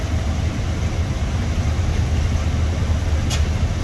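Steady low rumble of a motor vehicle, with a single short click about three and a half seconds in.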